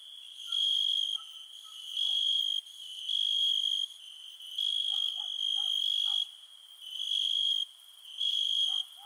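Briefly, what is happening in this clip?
Crickets chirping.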